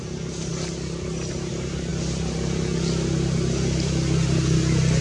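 A motor vehicle's engine running: a low, steady hum that slowly grows louder.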